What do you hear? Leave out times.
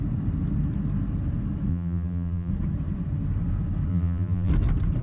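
Engine and tyre rumble heard from inside a vehicle's cab while driving, with a steady low engine hum.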